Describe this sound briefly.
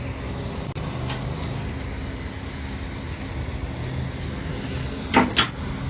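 Jerk chicken sizzling on a charcoal grill over a steady low rumble.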